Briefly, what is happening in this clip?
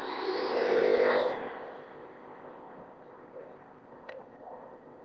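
Airflow rushing over the onboard camera of an RC plane in flight.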